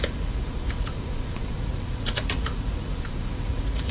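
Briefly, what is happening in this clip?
Computer keyboard keys pressed one at a time, a few sharp clicks at slow, uneven intervals, over a faint low steady hum.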